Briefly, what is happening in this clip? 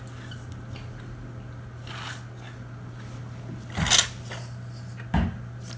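Small plastic toys and objects handled and set down on a tabletop.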